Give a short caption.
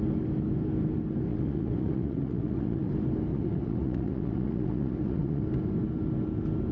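Airliner cabin noise beside the wing of an Airbus A330-243 in flight: its Rolls-Royce Trent 772B turbofans and the rushing airflow make a steady loud drone, with a constant low hum and a faint high whine.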